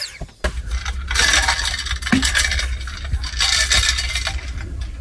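A small handheld electric air pump's whine, inflating a pillow, drops in pitch and stops just after the start. Then two stretches of rustling, scraping handling noise follow, with one sharp click between them.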